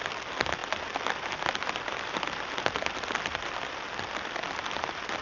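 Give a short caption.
Steady rain falling on a camping tarp: a dense, even hiss thick with the taps of individual drops.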